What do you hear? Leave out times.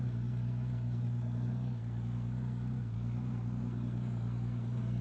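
Tuned Nissan GT-R R35's twin-turbo V6 idling steadily.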